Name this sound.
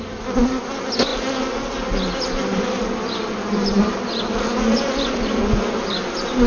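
honeybee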